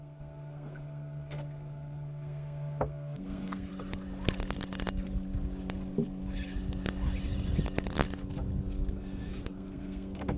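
A boat engine running with a steady hum that steps up in pitch and gets louder about three seconds in. Over it, scattered clicks and scrapes of fishing tackle being handled.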